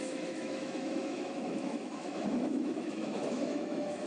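Luas light-rail tram running on its rails, heard from inside the car: a steady rumble of wheels on track with a faint electric motor whine that rises slowly in pitch as the tram picks up speed.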